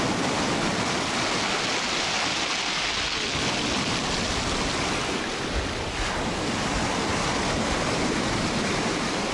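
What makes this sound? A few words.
sea waves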